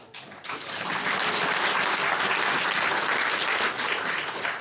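Audience applauding: the clapping builds up about half a second in and dies away near the end.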